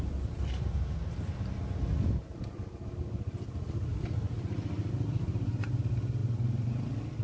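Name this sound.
rumble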